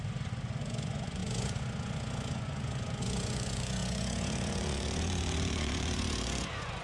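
Wheel Horse garden tractor engine running, held at steady, higher revs from about two and a half seconds in, then dropping back shortly before the end.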